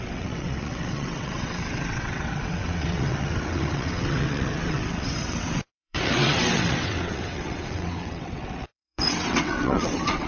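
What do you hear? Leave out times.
Highway traffic of cars and trucks passing close by, a steady rush of engines and tyres.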